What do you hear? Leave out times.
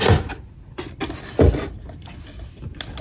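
A cardboard display box insert being handled and torn as a die-cast toy car stuck in it is worked loose: irregular rustling, scraping and tearing of cardboard.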